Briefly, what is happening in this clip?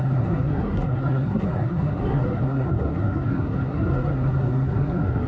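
Series 85 diesel railcar running at speed, heard from inside the front car: a steady low diesel drone mixed with rail noise.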